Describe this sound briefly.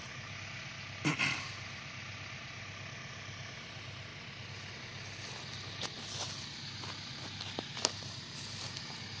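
An engine idling steadily, a low hum with an even pulse.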